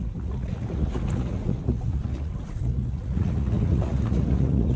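Wind buffeting the microphone in a steady low rumble, over water noise around a small plastic pedal boat.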